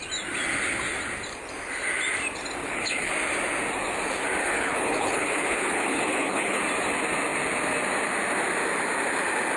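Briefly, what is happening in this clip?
A long freight train of covered hopper wagons passing close by on an electrified main line.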